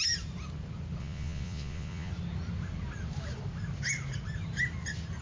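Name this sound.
puppy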